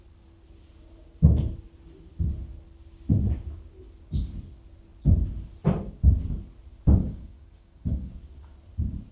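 Slow footsteps, a dull low thud about once a second, over a faint steady hum.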